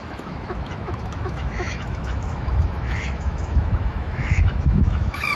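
Waterfowl on a pond calling: a few short calls spaced a second or so apart, the last and loudest near the end, over a low rumble on the microphone.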